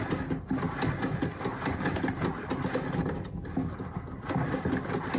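Plastic linkage arms and crank of an opened diaphragm gas meter worked by hand, making rapid, irregular light clicking and rattling that pauses for about a second a little past halfway.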